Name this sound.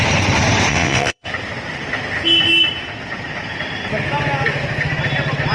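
motorcycle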